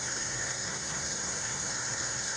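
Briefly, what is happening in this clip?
Hempel CNC wood lathe running, its fixed gouge cutting a spinning wooden spindle with a steady noise of motor and cut.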